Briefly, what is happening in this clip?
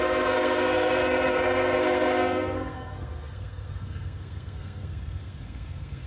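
CSX freight locomotive's multi-chime air horn.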